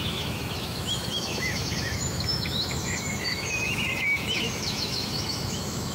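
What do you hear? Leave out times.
Songbirds chirping and trilling, many short calls overlapping, over a steady low rumble.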